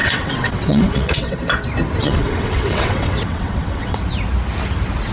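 A few metal clinks and clanks as the freed rear brake rotor of a 2019 Subaru WRX is worked off the hub with a ratchet and bolt. The sharpest clank comes about a second in.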